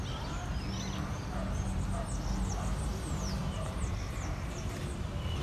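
Small birds chirping: many short, high chirps, each sweeping quickly downward, over a steady low rumble.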